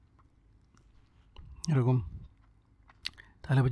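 A man's voice saying a single word about two seconds in and starting to speak again near the end, with a few faint, short clicks in the quiet gaps between.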